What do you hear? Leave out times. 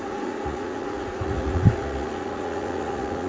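Steady mechanical hum with a few soft, low thumps.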